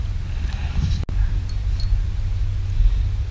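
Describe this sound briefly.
Small clicks and light wet splashing from pliers and a rainbow trout being unhooked over the side of an inflatable boat, over a steady low rumble.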